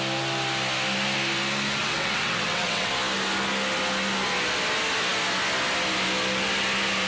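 Multi-engine modified pulling tractor running flat out under load as it drags a weight-transfer sled, a loud, steady engine drone held at one high pitch.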